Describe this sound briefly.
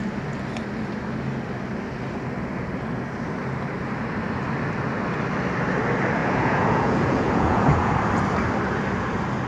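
Boat engine running steadily with a low hum under the rush of water and air on open sea.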